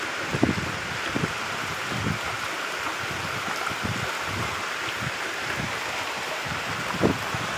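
Steady rain falling, an even hiss, with a few sharper taps of drops landing close by.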